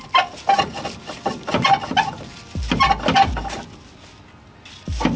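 Sharp metallic knocks and clanks from a tight brake drum on a 1964 Chevrolet Impala SS being worked loose, each strike ringing briefly. The knocks come in irregular groups, with a pause about four seconds in and one more hit near the end.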